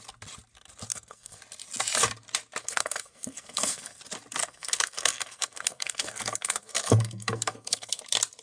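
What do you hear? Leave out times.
Cardboard and clear plastic toy packaging crinkling and tearing as it is pulled apart by hand, in a dense run of irregular crackles.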